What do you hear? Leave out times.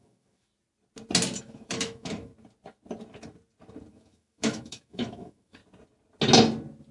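Glass turntable plate being fitted inside a microwave oven cavity.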